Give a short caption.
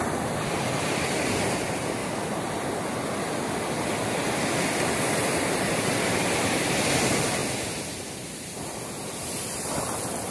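Ocean surf breaking on a sandy beach and washing up the shore.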